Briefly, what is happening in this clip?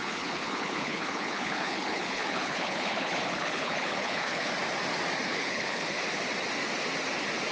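Shallow rocky river rushing over boulders.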